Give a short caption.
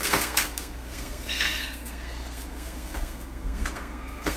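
Plastic potato chip bag crinkling as a hand pulls chips out of it onto a plate.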